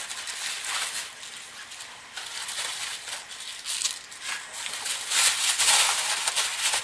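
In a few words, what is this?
plastic bag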